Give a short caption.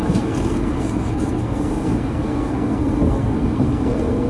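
Infiniti Q50 driving, heard from inside the cabin: a steady road and engine rumble.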